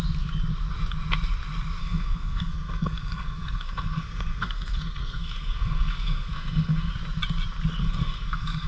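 Wind buffeting a GoPro action camera's microphone as a steady, fluttering low rumble, with scattered small clicks of the camera being handled.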